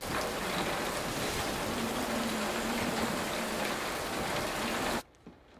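Heavy rain falling steadily in a typhoon downpour. It starts abruptly just after the beginning and cuts off abruptly about five seconds in.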